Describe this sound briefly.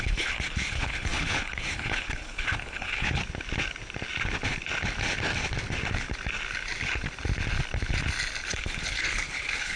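Footsteps on frozen, hard-packed snow, with a pulk sled being dragged over the snow: a steady hiss under an irregular run of short crunching sounds.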